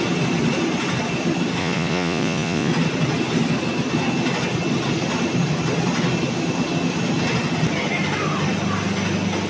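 Snack-chip production line machinery running: a steady, loud mechanical din of motors and conveyors, with a low hum and a faint steady high whine.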